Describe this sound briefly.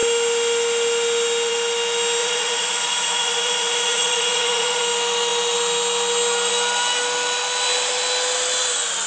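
Trim router spindle of a homemade CNC machine running at full speed with a steady high whine.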